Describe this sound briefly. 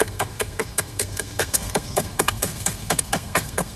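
A woven bamboo basket sieve shaken back and forth, with sand sifting through in a soft steady hiss.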